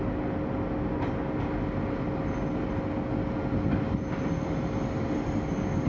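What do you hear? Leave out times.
Train moving through a station, with a steady rumble and hum.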